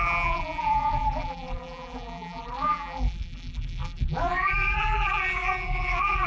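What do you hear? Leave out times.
Tabby cat yowling in two long drawn-out calls.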